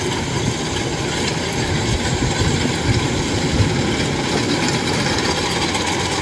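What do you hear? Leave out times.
Kubota DC-93 rice combine harvester running steadily under load while cutting rice, a constant mechanical drone from its engine and threshing machinery, with a few short low thumps.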